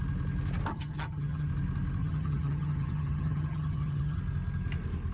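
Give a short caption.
A flatbed tow truck's engine idling steadily throughout, with a few sharp knocks and clanks over it.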